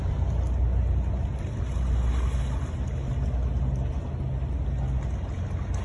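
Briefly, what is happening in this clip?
Small waves washing against a rocky shore over a steady low rumble.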